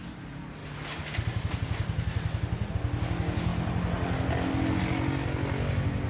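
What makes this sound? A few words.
motorcycle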